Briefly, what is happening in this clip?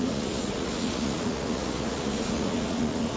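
SATAjet X5500 spray gun hissing as compressed air atomises 2K clear coat, the hiss swelling and easing with each pass. Under it the spray booth's extraction fans run with a steady hum.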